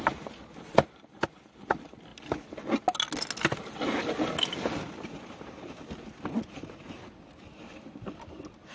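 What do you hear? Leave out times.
Repeated chopping blows from a swung hand tool, short sharp strikes.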